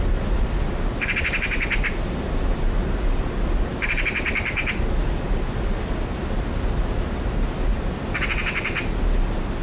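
Eurasian magpie chattering: three harsh, fast rattling calls, each under a second long, about one, four and eight and a half seconds in, over a low rumble.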